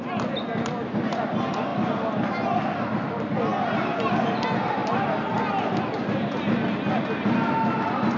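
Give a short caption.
A handball bouncing on an indoor court floor, heard as repeated sharp knocks, with voices from players and crowd underneath and a few brief squeaks.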